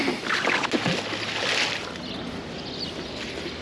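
A fishing magnet cast out on its rope, splashing into the river about one and a half seconds in.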